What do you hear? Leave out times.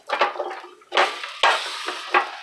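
Brentwood electric tortilla maker's lid and plates clattering as a corn tortilla dough ball is pressed, with a series of sharp knocks.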